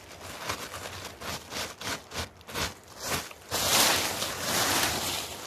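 Gloved hand scraping and brushing loose soil and dry leaf litter: a run of short scratchy rustles, then a louder stretch of brushing about three and a half seconds in.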